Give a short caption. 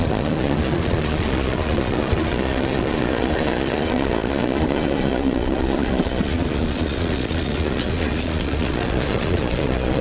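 Freight cars of a mixed freight train (tank cars, boxcars, gondolas) rolling past at close range.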